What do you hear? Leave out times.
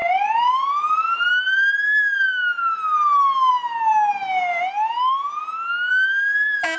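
Fire engine siren wailing.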